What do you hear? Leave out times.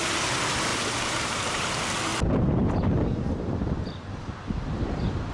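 Shallow water running over rocks close by.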